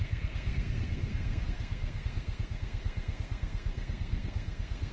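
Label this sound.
motorcycle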